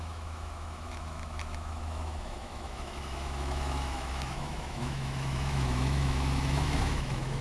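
A New Holland tractor engine pulling a loaded dump trailer, its steady running growing louder as it comes close and passes. A couple of sharp clunks near the end.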